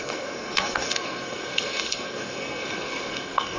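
Camera handling noise as it is moved and set down: two sharp knocks a little over half a second in, then a few light taps and clicks near the end, over quiet room tone.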